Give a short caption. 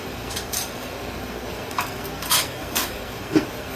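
A few light clicks and taps of kitchenware being handled.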